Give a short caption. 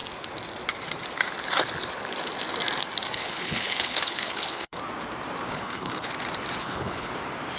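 Hamburger patties sizzling in a frying pan over a wood-ember campfire.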